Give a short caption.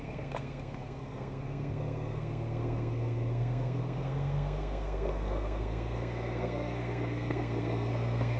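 Lifted 4x4 pickup's engine revving up and down in slow surges as it crawls over rocks, with a few sharp knocks late on.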